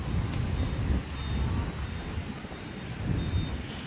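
Low, uneven rumble of dense city traffic: cars and motorbikes passing close by.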